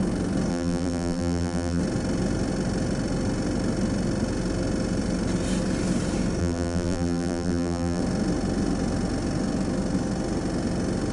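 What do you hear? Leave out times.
A vehicle engine idling: a steady, even low rumble with a faint constant hum over it.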